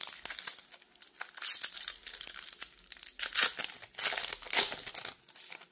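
Foil wrapper of a Magic: The Gathering collector booster pack crinkling and tearing as it is ripped open by hand, in several crackly bursts that die away near the end.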